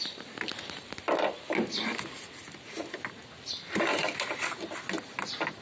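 Scattered clicks and knocks of a portable jump starter's metal cable clamps being handled and clipped onto a car battery, loudest about one and a half seconds in and again about four seconds in.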